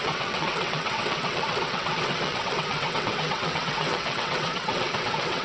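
Scale-model traction engine belt-driving a model beam engine: a steady engine running sound with a hiss over it.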